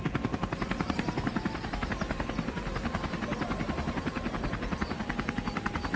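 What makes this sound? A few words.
helicopter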